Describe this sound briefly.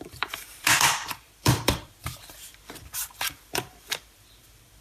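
Hands handling plastic food tubs and a tortilla wrap on a kitchen worktop: a series of sharp knocks and clicks as the tubs are picked up and set down.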